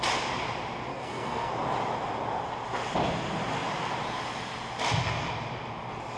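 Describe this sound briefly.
Ice hockey game in play: a steady scraping hiss of skates on the ice.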